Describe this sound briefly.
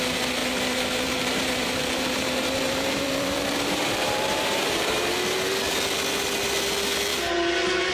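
Racing motorcycle engine heard from an onboard camera at full throttle.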